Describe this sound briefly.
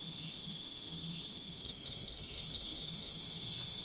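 Night-time tropical forest chorus of insects and frogs: a steady high-pitched trill.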